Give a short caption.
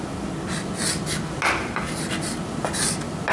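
Chalk writing on a blackboard: faint scratchy strokes broken by a few sharp taps of the chalk against the board.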